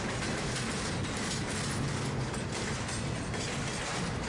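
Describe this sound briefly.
Loaded double-stack intermodal well cars rolling past close by: a loud, steady rumble of steel wheels on rail, run through with irregular clicks and knocks.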